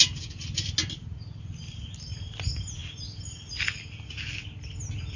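Birds chirping faintly over a low outdoor rumble, in short high calls, some sliding down in pitch, spread through the middle and again near the end. There is a sharp click near the start and a few softer knocks.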